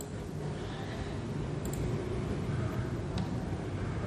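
A few faint computer mouse clicks, spaced irregularly, over low room noise.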